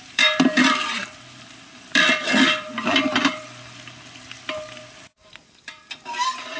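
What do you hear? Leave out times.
A long-handled metal spatula stirring sliced onions as they fry in oil in a large metal pot, scraping against the pot again and again.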